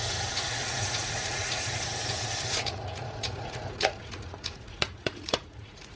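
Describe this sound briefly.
120-grit sandpaper held against white oak spinning on a metal lathe, a steady hiss over the lathe's motor hum.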